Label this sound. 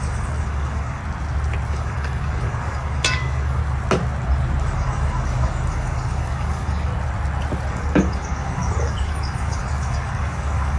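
knock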